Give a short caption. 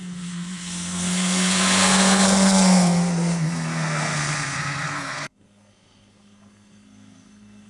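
Three rally cars pass one after another at speed, each engine note swelling to a peak and dropping in pitch as the car goes by. The first two passes cut off suddenly.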